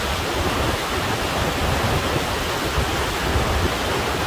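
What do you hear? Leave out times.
Kennicott River, a fast glacier-fed river, rushing in one steady, unbroken wash of water noise with a low rumble underneath.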